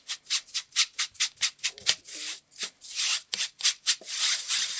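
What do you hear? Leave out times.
A bristle brush scrubbing flour through a fine stainless-steel mesh sieve.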